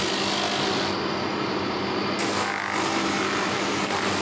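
Homemade spindle drum sander running with a steady motor hum. A small wood block is pressed against the spinning sanding drum twice, giving a rasping hiss for about a second, then again from about two seconds in.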